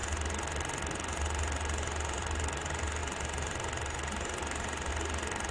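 Film projector running: a steady mechanical whirr over a low hum and hiss.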